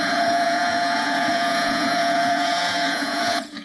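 Stainless handheld immersion blender running steadily as it purees tomato soup in a slow cooker crock, a loud motor sound with one steady pitch; it switches off abruptly near the end.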